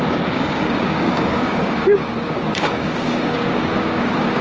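Steady background rush of traffic noise, broken by a brief pitched sound about one and a half seconds in, the loudest moment, and a light sharp splash about two and a half seconds in as a small sheepshead is dropped back into the water.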